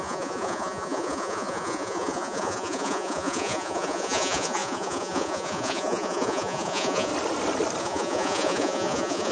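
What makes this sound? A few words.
flowing water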